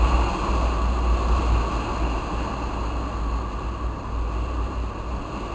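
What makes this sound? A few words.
wind noise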